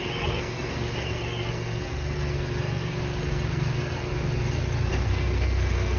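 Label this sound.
engine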